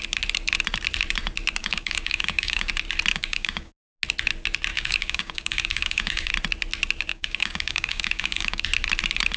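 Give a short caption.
Steady fast typing on a 60% aluminium mechanical keyboard (Bakeneko60 with EVA foam) fitted with stock, unlubed Kinetic Labs Husky long-pole linear switches: a continuous stream of keystroke clacks.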